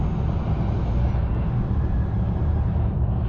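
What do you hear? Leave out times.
Steady low rumble of street traffic noise with no distinct events.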